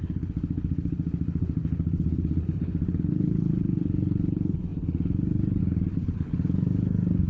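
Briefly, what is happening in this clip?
Yamaha scooter's single-cylinder engine running under way, its note rising and dropping a few times as the throttle is opened and eased.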